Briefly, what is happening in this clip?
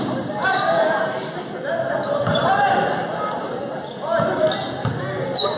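Basketball bouncing on a gym floor during live play.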